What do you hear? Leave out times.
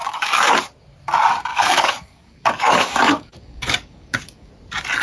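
Steel trowel spreading and scraping wet cement render onto a rough stone wall.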